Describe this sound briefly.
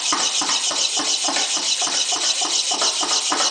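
Hobby servo motors in a small humanoid robot whirring as its joints move.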